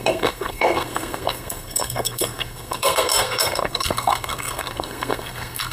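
Metal chopsticks tapping and clinking against a small stainless-steel bowl: a scattering of short, sharp clicks, thickest from about a second to three and a half seconds in.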